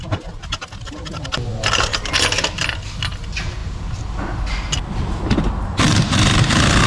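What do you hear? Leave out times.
Ratchet and hand-tool work on a Z18XE engine: clicks, knocks and metal scraping as the ribbed-belt tensioner bolt is undone and the tensioner lifted out.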